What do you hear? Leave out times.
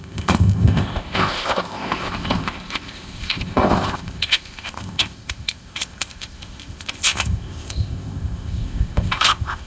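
Milwaukee cordless impact wrench run in three short bursts on bolts at the front of the engine, among clinks and knocks of metal tools and parts.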